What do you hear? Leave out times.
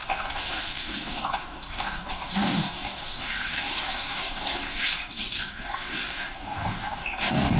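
Water running steadily in a small tiled bathroom, a fixture filling. Three dull knocks break in.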